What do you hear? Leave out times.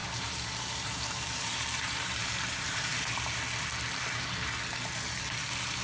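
Chicken pieces sizzling steadily as they fry with onion and ginger in a nonstick wok, with a spatula stirring and turning them now and then.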